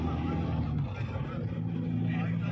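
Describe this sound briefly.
Car engine and road noise heard from inside the moving car: a steady low drone whose pitch shifts a couple of times as the car climbs, with voices talking over it.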